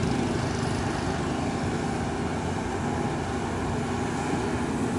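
Volvo EC210B LC excavator's diesel engine running steadily with a constant hum as the machine works its arm and bucket.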